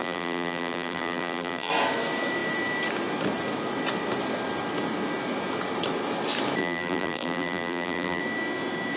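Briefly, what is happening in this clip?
Busy kitchen noise: a steady hum of running equipment with a high steady tone over it, and scattered clicks and knocks of utensils and cookware.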